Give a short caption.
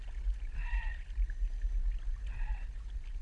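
Lake water sloshing around hands and shoreline rocks over a steady low wind rumble on the action camera's microphone, as a pike is released by hand.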